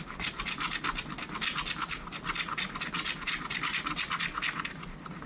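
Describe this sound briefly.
Wooden stylus scraping the black coating off a glitter scratch-art card in rapid back-and-forth strokes, with a few short pauses.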